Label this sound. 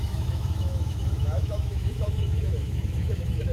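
car engine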